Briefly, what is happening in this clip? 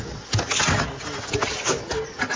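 Handling noise: a phone knocking and rubbing against the insides of an air conditioner's outdoor unit as it is moved around and pulled out, a run of irregular clicks and scrapes close to the microphone.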